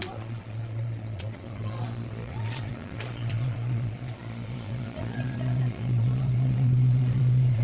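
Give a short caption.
A motor vehicle's engine running close by.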